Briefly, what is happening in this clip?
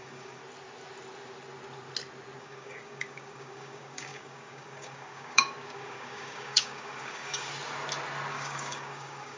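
A metal spoon clinking now and then against a ceramic soup bowl while eating: a dozen or so light, separate clinks over a faint steady hum.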